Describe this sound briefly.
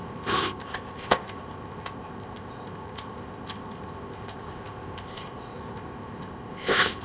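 Forks and spoons clicking and scraping on ceramic plates during a meal, scattered small clinks over a steady low hum.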